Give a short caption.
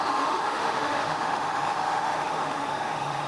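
Heavy logging truck's diesel engine running as the loaded truck passes close by.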